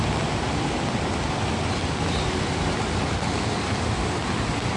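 Steady rain falling on and around a shelter roof, a constant even hiss, with a low steady hum underneath.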